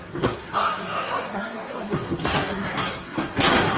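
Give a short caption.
Sharp slams on a pro wrestling ring, a wrestler's body hitting the mat, several times.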